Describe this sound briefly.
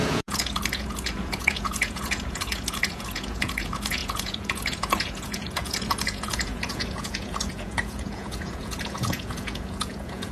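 Dog lapping milk from a stainless-steel bowl: a quick run of wet clicking licks.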